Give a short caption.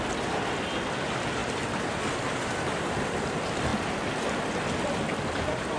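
Steady harbour background noise: an even wash of water and wind, with a faint low hum in the later part.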